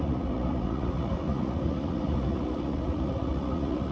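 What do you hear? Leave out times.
Wengernalpbahn electric rack-railway train running, a steady rumble with a constant hum.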